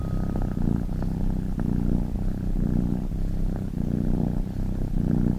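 A domestic cat purring, a low continuous rumble that swells and fades in even, repeating pulses.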